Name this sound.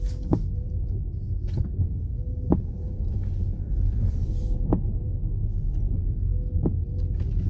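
windshield wiper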